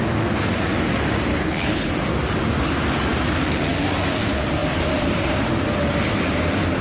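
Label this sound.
motorcycle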